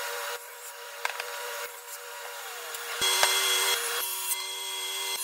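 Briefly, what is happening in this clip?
Stationary woodworking machines running: a table saw humming as it cuts timber.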